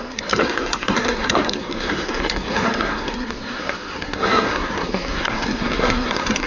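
Mountain bike rolling over a dirt trail: tyres on dirt with scattered clicks and rattles from the bike, and the rider breathing hard after a jump run.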